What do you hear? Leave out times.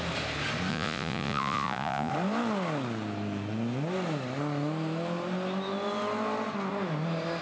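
A Lada rally car's four-cylinder engine revving hard as it is driven through a tight stage.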